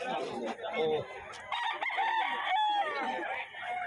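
A rooster crowing once, a drawn-out call about two seconds in, with men talking around it.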